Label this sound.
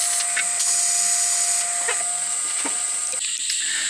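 TIG welder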